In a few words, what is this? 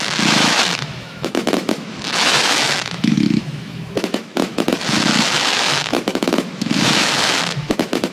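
fireworks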